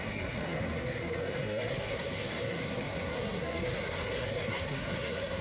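A 4WD's engine running steadily, a low rumble with a steady whine over it.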